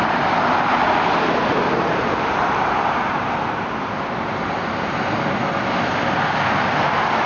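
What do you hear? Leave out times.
Motorway traffic: a steady rush of tyres and engines from articulated lorries and cars driving past, rising and easing as each vehicle comes by.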